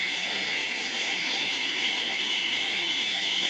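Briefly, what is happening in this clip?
The Pratt & Whitney Canada JT15D turbofans of a Cessna 550 Citation II running at taxi power. It is a steady jet whine with a strong high tone over a loud rushing noise, holding an even level.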